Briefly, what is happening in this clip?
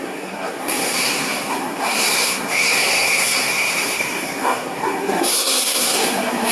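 A person breathing hard through the nose in several long, noisy breaths.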